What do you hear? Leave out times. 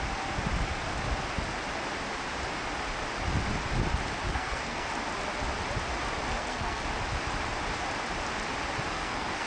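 Heavy rain falling steadily, a dense even hiss, with low rumbles coming and going underneath.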